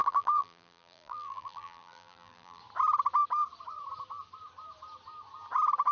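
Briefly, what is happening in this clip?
Local zebra dove (perkutut) singing.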